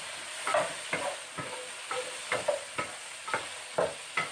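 Shrimp sizzling in hot oil in a nonstick wok while a wooden spatula stir-fries them, scraping and tapping the pan about two to three times a second. The sizzle eases slightly as it goes.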